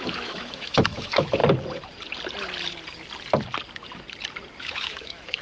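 A rowboat being rowed on calm water: irregular oar strokes splashing and knocking against the boat, with a cluster of strokes about half a second in.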